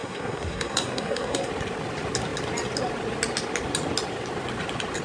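A metal spoon stirring a thin paste in a glass bowl, giving irregular light clicks and scrapes against the glass, over a steady mechanical hum.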